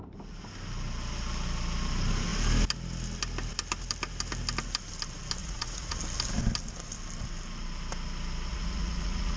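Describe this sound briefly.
Hyundai sedan driving with worn outer CV joints on both front axles, making a repetitive pop, pop, pop clicking as the joints rotate. The sound is heard from outside the car.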